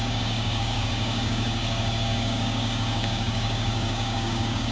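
A steady low mechanical hum, even throughout, with nothing else standing out.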